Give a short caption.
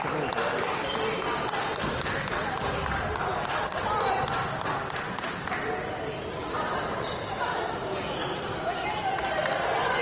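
Basketball game sounds in a large sports hall: a basketball bouncing on the wooden court, mixed with players' voices and shouts.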